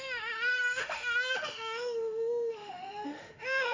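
A baby crying in long, high wavering wails: one cry of about three seconds, a short break, then crying again near the end.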